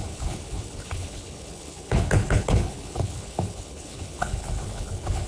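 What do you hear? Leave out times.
Spring-handled potato masher mashing hot boiled potatoes in a bowl: a run of soft thuds and taps.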